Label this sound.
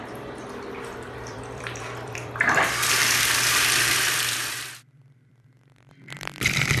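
bathtub faucet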